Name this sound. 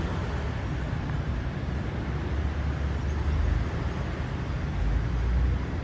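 traffic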